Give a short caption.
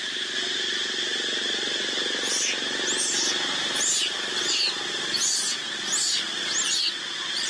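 Steady outdoor insect chorus, a continuous two-toned drone, with short high squeaks.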